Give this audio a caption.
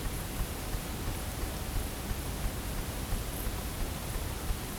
Soundscapes > Nature
2025 09 08 01h55 Gergueil in combe de poisot - Vorest valley ambience
Subject : Ambience recording of the forest. Inside a "combe" (bottom of valley) forest. Microphone was under a bolder/rock with a tree ontop a few meters from the path. Date YMD : 2025 September 08, 01h55 Location : Gergueil 21410 Bourgogne-Franche-Comté Côte-d'Or France. Hardware : Zoom H2n XY mode. Small rig magic arm. Weather : Rain. Processing : Trimmed and normalised in Audacity. Zoom was set at 6gain, added a little in post. Notes : Nothing of significance, I don't hear many animals sadly. There is a thunderstorm and heavy rain in the recording.
21410, ambiance, ambience, combe, Cote-dor, country-side, field-recording, forest, France, Gergueil, H2n, nature, night, rural, Tascam, valley, XY, Zoom